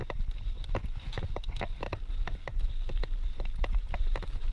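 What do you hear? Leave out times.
Mountain bike running down a rough dirt and gravel trail: a constant clatter of short knocks and rattles as the bike jolts over stones, over a steady low wind rumble on the microphone.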